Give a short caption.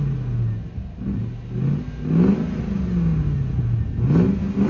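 Supercharged 5.0-litre V8 of a Range Rover Sport L320 revved again and again at standstill through a Guerrilla bypass exhaust, each blip rising and falling in pitch.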